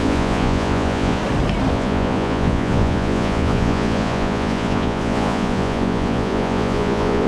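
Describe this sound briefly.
Steady rush of wind on the microphone and churning water from a fast center-console boat crossing choppy sea.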